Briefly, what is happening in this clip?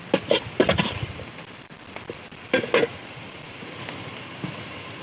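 Metal ladle knocking against a metal cooking pot while stirring.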